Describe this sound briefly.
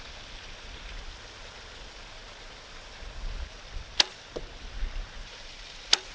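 Compound bow being shot.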